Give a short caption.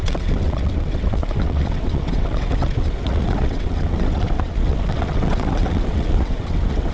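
Wind rumble buffeting the microphone of a moving bicycle, with scattered clicks and knocks from the bike rattling over a rough road.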